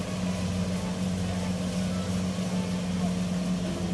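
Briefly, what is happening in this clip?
A Kubota rice combine harvester's diesel engine runs at a steady pitch as the machine cuts and threshes rice, making an even, continuous drone.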